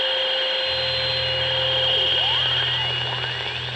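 Radio static with whistling tones that slide up and down and steady held tones, the sound of a shortwave receiver being tuned, joined about half a second in by a low steady hum.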